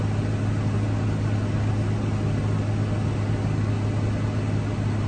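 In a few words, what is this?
combine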